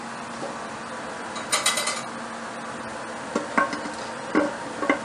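Kitchen clatter: a ringing clink of metal or crockery about one and a half seconds in, then a few light knocks and taps of utensils and cookware.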